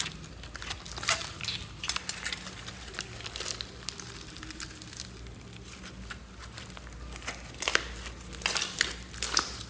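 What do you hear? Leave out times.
Hands squeezing, stretching and pressing a thick slime mixed with clay and foam beads.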